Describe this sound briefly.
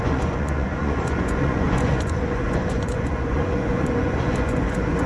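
Kanto Railway diesel railcar KiHa 532 running along the line, heard from inside the driver's cab: steady engine and wheel-on-rail noise with a constant humming tone and scattered light ticks.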